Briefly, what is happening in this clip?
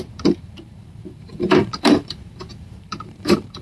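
Plastic Lego pieces clicking as longer Lego pins are pushed in to connect a bridge section: about eight irregular sharp clicks.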